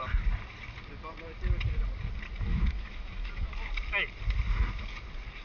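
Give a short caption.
Indistinct talking from several people nearby, over repeated low thumps and rumble of wind and movement on a helmet-mounted camera's microphone.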